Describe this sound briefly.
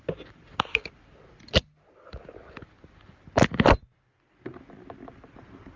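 Handling noise on the recording phone as it is moved and set down: a few scattered knocks and rubs.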